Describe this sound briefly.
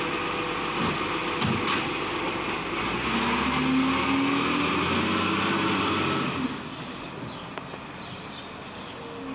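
Garbage truck working.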